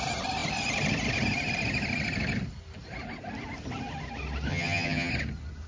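Axial SCX6 RC crawler's electric motor and geared drivetrain whining under throttle as it climbs through snow. The sound cuts out briefly about two and a half seconds in and again near the end, as the throttle is let off.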